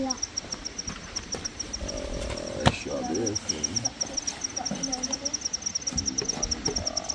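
Insect chirping in a steady, rapid high-pitched pulse of about ten chirps a second, with a single sharp click about two and a half seconds in.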